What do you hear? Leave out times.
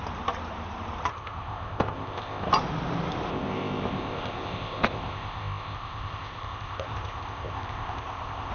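Brook water flowing steadily, with a few short sharp knocks.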